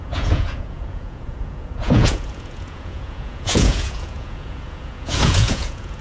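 A dog giving four short, sharp noises, evenly spaced about a second and a half apart.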